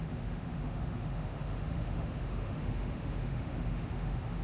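Hummer H2's V8 engine idling steadily, a low even hum.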